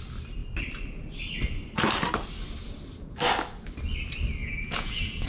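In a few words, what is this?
objects handled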